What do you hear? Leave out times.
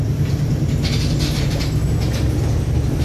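VDL SB200 Wright Pulsar 2 single-deck bus on the move, heard from inside the saloon: a steady low engine and road rumble with frequent clicks and rattles from the body and fittings.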